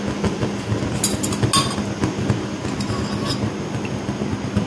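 A metal spoon clinking against metal utensils while oil is spooned into an iron tempering ladle. There are a few sharp clinks about one and a half seconds in, the loudest of them, and a couple more about three seconds in.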